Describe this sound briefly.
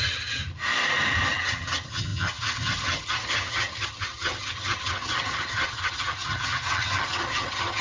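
Zenith boar-bristle shaving brush whisking shaving soap into lather in a smooth shaving bowl: faint, quick, continuous swishing with a few short pauses.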